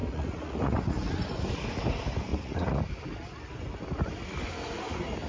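Busy city street ambience: wind rumbling on the microphone, mixed with the voices of passers-by in a pedestrian crowd.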